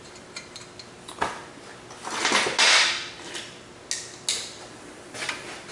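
Small steel nuts and cone washers clinking as they are handled and threaded onto the wheel hub studs by hand: a few sharp clinks, with a longer, louder metallic rattle near the middle.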